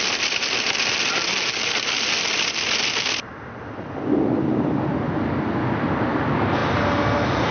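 Heavy rain hissing, cutting off abruptly about three and a half seconds in; a low rumble of thunder then builds and holds, with a softer hiss of rain returning near the end.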